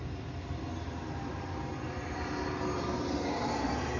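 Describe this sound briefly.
A vehicle passing by out of sight.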